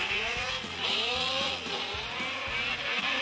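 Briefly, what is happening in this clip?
Snowmobile engines running hard as the sleds skim across open water.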